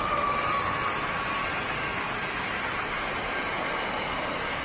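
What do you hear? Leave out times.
Freight train passing: the tail of one train rolls by.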